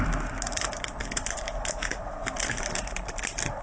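Tape and plastic card sleeves on a taped-up stack of trading cards crinkling and rustling as fingers work the tape loose. Many small clicks and snaps run through it.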